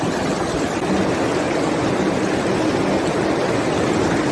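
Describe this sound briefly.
Small waterfall.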